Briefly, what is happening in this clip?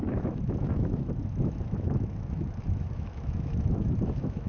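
Bicycle ride over cracked asphalt: a steady low rumble of tyres on the rough surface mixed with wind buffeting the microphone.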